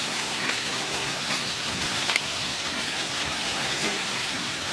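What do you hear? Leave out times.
Heavy rain mixed with hail pelting the street, lawn and house in a steady, dense hiss, with a few sharper hailstone ticks standing out.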